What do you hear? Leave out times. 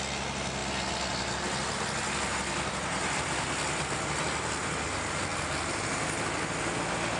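John Deere farm tractor engine working hard under load as it drags a weight-transfer pulling sled.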